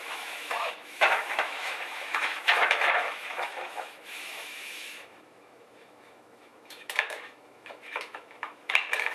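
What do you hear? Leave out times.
Adhesive vinyl architectural film (3M DI-NOC) being worked by hand: irregular rustling and scraping as it is trimmed with a knife at the floor, its paper liner peeled away and the film pressed onto the column, with scattered small clicks.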